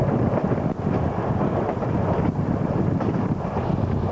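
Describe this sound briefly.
Wind buffeting the microphone, held out of the window of a moving train, over the steady running noise of the SP32 diesel-hauled train.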